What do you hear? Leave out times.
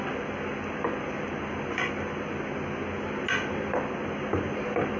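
Steel spoon stirring varai (barnyard millet) dosa batter in a steel bowl while water is poured in to thin it, with several sharp clinks of spoon on bowl.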